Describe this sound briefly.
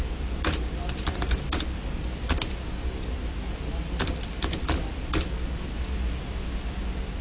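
Keystrokes on a computer keyboard.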